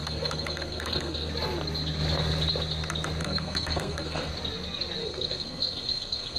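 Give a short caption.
Crickets chirping steadily in a high, pulsing trill.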